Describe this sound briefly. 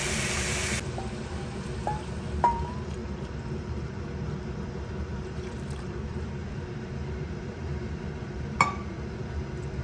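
Kitchen sounds.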